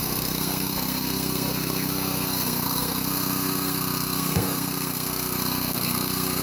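Small gasoline engine of a hydraulic rescue-tool power unit running steadily, with one sharp snap of car metal giving way under the hydraulic tools about four and a half seconds in.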